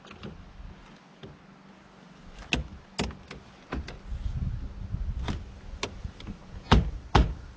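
Airbag module being pressed into a car's steering wheel hub by hand: a string of sharp clicks and knocks, the loudest two close together near the end, over low rumbling handling noise.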